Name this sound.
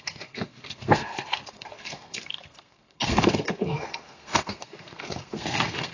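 rocks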